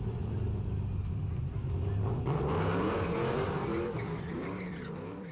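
Car engine running and revving up and down, with a broad noisy rush building about two seconds in, then fading out near the end.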